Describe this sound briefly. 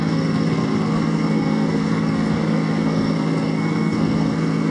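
Main battle tank's diesel engine running with a steady, even hum.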